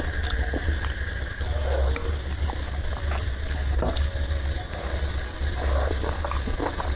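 Close-up eating sounds: chewing and fingers mixing luchi and ghugni on a plate, a run of small wet clicks and ticks with one sharper click about halfway through. A steady low hum and a faint high whine run underneath.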